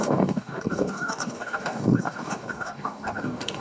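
Domestic fowl calling faintly: a steady run of short, quick clucks, with a louder call just after the start and another about two seconds in.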